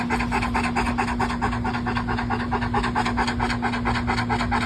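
Yellow Labrador retriever panting fast and steadily, about five breaths a second, over a steady low hum.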